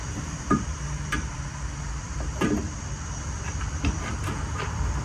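A few separate light metallic clicks and taps as engine parts are handled against a small single-cylinder engine's aluminium block and cylinder.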